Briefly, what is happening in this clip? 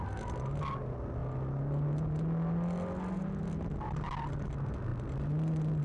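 Škoda Fabia rally car's engine heard from inside the car, repeatedly revving up and dropping in pitch as it accelerates, shifts and lifts for corners.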